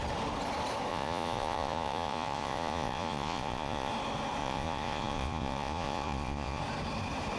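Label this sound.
freight train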